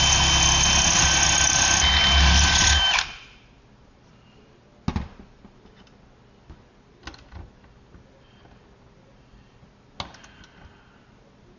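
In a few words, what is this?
drill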